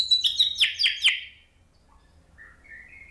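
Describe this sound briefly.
White-rumped shama singing in repeated bursts of rapid, high trills and varied whistled phrases, with short pauses between bursts.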